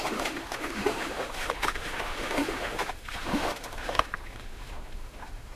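Shallow water sloshing and gurgling around a big blue catfish held at the shoreline while a hand is worked down its throat to burp trapped air out of its swollen belly. The splashing settles down about four seconds in.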